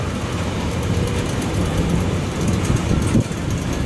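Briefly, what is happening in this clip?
Freight train of loaded tank wagons rolling on the rails: a steady wheel-and-rail rumble with occasional clicks over the rail joints.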